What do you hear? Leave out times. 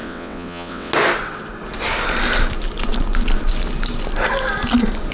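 A small dog licking and lapping food off a plastic high-chair tray.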